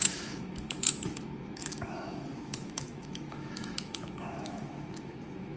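Light metallic clicks of a disc-detainer lock pick being adjusted and seated in a disc-detainer padlock. A quick cluster of three clicks comes at the start, then single clicks about a second apart.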